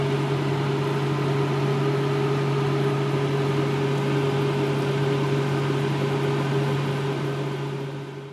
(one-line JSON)
{"title": "Neringos sav., Lithuania - Navigational Tower", "date": "2016-07-31 12:07:00", "description": "Recordist: Raimonda Diskaitė\nDescription: Near a navy navigation tower near the beach on a sunny day. Industrial sound, wind and insects in the background. Recorded with ZOOM H2N Handy Recorder.", "latitude": "55.32", "longitude": "20.99", "altitude": "2", "timezone": "Europe/Vilnius"}